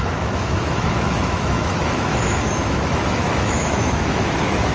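Steady outdoor background noise: an even hiss with a fluttering low rumble, and no distinct events.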